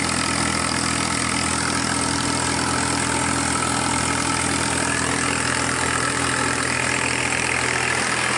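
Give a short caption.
Swaraj 855 tractor's three-cylinder diesel engine running steadily at about 1,600 rpm, driving a generator through its PTO shaft.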